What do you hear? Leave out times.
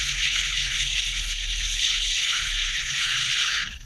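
Wind and road noise from a car driving fast, with the engine's low drone underneath.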